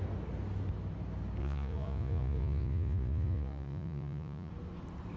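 A motor vehicle engine running with a low rumble that swells louder about one and a half seconds in and drops back down about three and a half seconds in, with faint voices talking underneath.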